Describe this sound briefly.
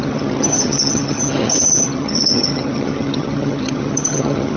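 Small bell inside a pink toy mouse on a string jingling faintly in short bursts, about half a dozen times, as a cat bats at it, over a steady low hum.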